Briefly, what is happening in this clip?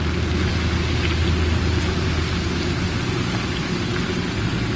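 A steady low hum under a continuous hiss, with a few faint ticks.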